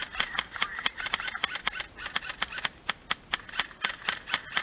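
Airsoft guns firing in an exchange: a rapid, irregular run of sharp single-shot clicks, several a second.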